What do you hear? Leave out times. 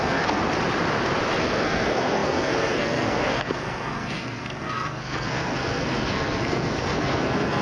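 Ocean surf breaking and washing up the beach, mixed with wind on the microphone.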